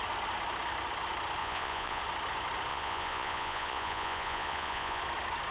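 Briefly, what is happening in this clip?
Several vintage tractor engines, among them a Fordson Major's, running at low speed as the tractors pull away one after another: a loud, steady engine drone with no breaks.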